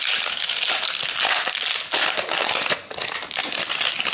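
Foil wrapper of a 1991 Upper Deck football card pack crinkling and tearing as it is ripped open and the cards are slid out, a dense run of irregular crackles.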